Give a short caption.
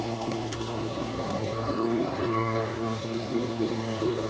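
Kirby Heritage II upright vacuum cleaner running steadily, its motor hum and fan whine with lots of crunch: debris picked up off the rug crackling through the fan as frequent sharp clicks. The hum breaks a few times with a short rush of air as the vacuum is pushed over the rug.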